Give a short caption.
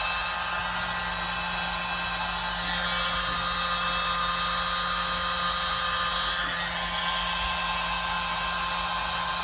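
Small hand-held electric mini blower running steadily with a motor whine, pushing air through a thin metal nozzle over wet acrylic paint.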